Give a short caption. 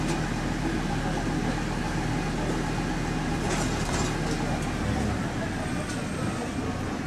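Interior of a bus on the move: its engine and drivetrain running as a steady low drone.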